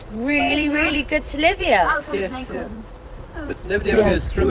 Walk Three: Living in Efford